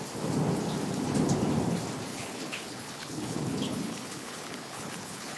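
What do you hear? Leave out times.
Distant thunder rumbling over steady rain.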